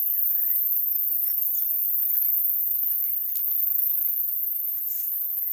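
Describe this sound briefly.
Birds chirping and calling, with quick runs of repeated high notes, over a steady high hiss.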